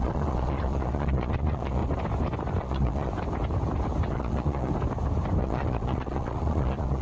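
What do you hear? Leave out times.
Steady wind buffeting the microphone of a vehicle driving at speed, with low vehicle rumble underneath.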